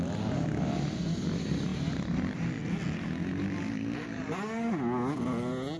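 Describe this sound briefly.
Motocross dirt bikes running and revving as they ride round a dirt track. The engine notes rise and fall with throttle and gear changes.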